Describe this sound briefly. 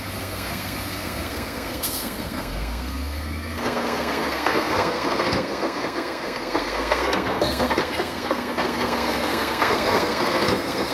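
Heavy earthmoving machinery at work: engines rising in revs several times over a continuous heavy rumble.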